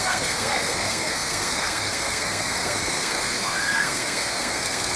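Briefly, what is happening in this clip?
Heavy, wind-driven storm rain pouring down steadily, a loud, even hiss with no break.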